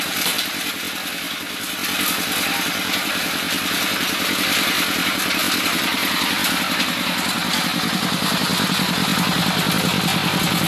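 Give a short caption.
Diesel engine driving an organic-fertilizer grinding machine, running steadily while compost is fed through the grinder.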